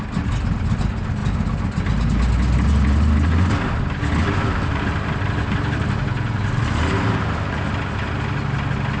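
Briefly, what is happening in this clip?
A 1949 Frazer's flathead six is cold-started. A few knocks and clunks come first.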